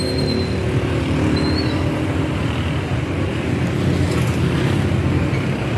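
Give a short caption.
City street traffic: a steady rumble of cars and other vehicles, with a few passing by more loudly.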